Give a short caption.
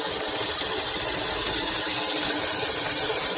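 Handheld drill running steadily, spinning a square wooden stick through a 3D-printed pencil-sharpener-style cutter whose chisel blade shaves it round into a dowel: continuous motor whirr with the scraping of wood being cut.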